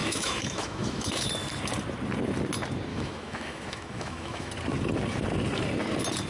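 Stunt scooter wheels rolling over paved ground, a steady rolling rumble with a few sharp clicks and knocks from the scooter.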